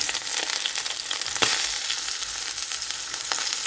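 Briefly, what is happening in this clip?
Raw minced beef sizzling in hot oil in a pan: a loud, even frying hiss with a few small clicks.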